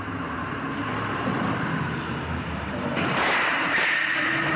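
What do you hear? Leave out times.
Heavy truck engine running and growing louder as the truck pushes through closely packed cars.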